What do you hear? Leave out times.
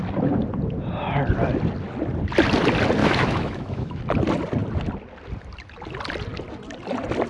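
A plastic Lifetime sit-on-top kayak being boarded and pushed off from a brushy bank: irregular knocks, scrapes and rustles of the hull and gear against branches, with water splashing and paddle strokes.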